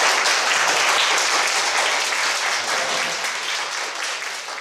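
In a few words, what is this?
crowd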